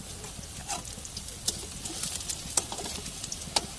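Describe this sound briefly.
Gram-flour pakoras deep-frying in hot oil in a metal kadhai: a steady sizzle with scattered sharp clicks and pops throughout, as a metal spatula moves the fritters about in the pan.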